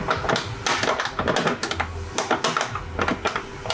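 Quick, irregular clicks and clatter of a hose and a hose clamp being fitted by hand onto an automatic transmission's cooler line.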